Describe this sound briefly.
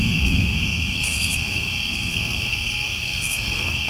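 A steady chorus of chirping insects, like crickets at night, fading in from silence.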